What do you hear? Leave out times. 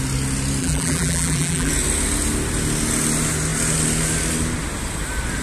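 Steady low engine hum of a motor vehicle over outdoor background noise.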